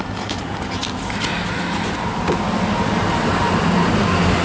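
A steady low hum with a rushing noise that builds over the last few seconds, and a few light clicks as the cardboard box set is handled.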